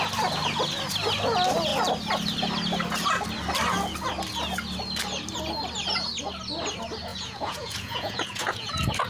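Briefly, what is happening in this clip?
A flock of chickens clucking.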